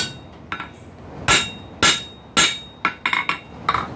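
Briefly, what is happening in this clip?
Ball-peen hammer striking red-hot flat steel bar against the anvil's edge, half-face blows offsetting a square on the bar's end, each blow with a short metallic ring.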